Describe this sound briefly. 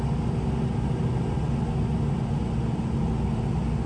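Steady, loud cabin noise inside a Boeing 717-200 airliner descending on approach: a low rumble of airflow and the rear-mounted Rolls-Royce BR715 turbofans, with a steady low hum running through it.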